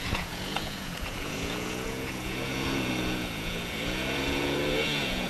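Quad bike engine running, its pitch rising and falling in slow swells as the throttle is opened and eased.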